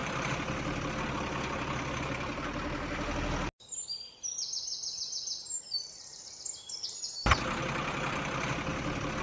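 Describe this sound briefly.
A steady engine idling drone with a couple of sharp clicks.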